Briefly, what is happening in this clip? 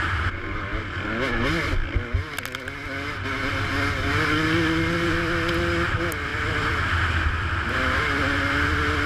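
KTM 200 XC-W two-stroke single-cylinder dirt bike engine revving up and down under riding load, with wind rushing over the microphone.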